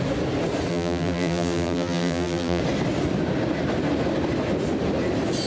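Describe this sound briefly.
A long mixed freight train of covered hoppers, tank cars and containers rolling steadily past, its wheels clattering over the rails, with brief high squeals from the wheels now and then.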